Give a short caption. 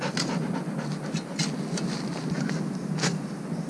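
Golden retriever panting as it digs and noses into dry bamboo leaf litter and soil.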